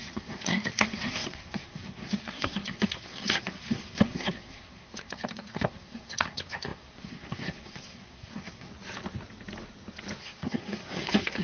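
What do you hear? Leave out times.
Small irregular clicks, taps and scrapes of a screwdriver and fingers working wires into the screw terminals of a plastic junction-box terminal strip, as the wires are secured.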